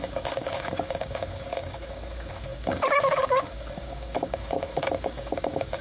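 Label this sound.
computer mouse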